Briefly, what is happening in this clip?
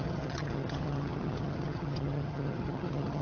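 Steady road and engine noise heard from inside a moving car, mostly a low rumble.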